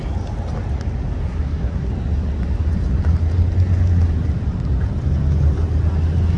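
Vehicle engines and traffic on a wet road: a low, steady rumble that grows louder from about two and a half seconds in.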